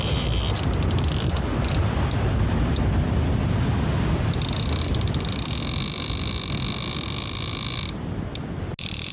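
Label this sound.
fishing reel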